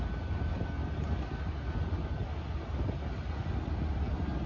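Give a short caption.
A vehicle driving on a gravel dirt road: a steady low rumble of engine and tyres, with wind buffeting the microphone.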